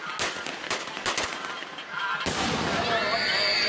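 Fireworks going off in a run of sharp cracks, four in the first second and a half, then a louder bang about two and a half seconds in, after which a continuous hiss with wavering shrill tones sets in.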